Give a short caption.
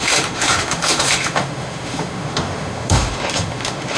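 A metal fork and a wire-mesh strainer scraping and clinking against a stainless steel stockpot in irregular bursts, as pieces of stewed pork cartilage are fished out of the liquid.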